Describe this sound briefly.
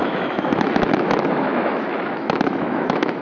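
Fireworks display: a dense, unbroken barrage of shell bursts, bangs and crackling.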